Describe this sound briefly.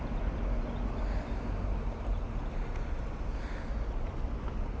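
Steady outdoor noise with a low rumble of wind buffeting the microphone.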